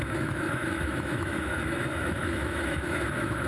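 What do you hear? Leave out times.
Skateboard wheels rolling fast on asphalt, a loud, steady rumble.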